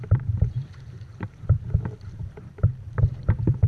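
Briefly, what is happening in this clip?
Kayak moving through choppy sea: water slapping and splashing against the hull in quick, irregular strikes, over a steady low rumble of wind on the microphone.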